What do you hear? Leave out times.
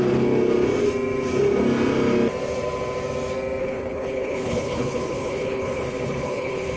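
Dental polishing lathe running with a steady motor hum while a rag wheel polishes a flexible nylon partial denture with pumice.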